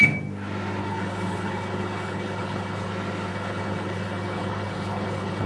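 Elektrohelios HC776 microwave oven starting up: a short beep and click as START is pressed, then the steady hum of the oven running and heating.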